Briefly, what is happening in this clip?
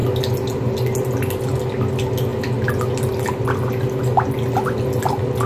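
A thin stream of tap water running from a bathroom faucet into the sink.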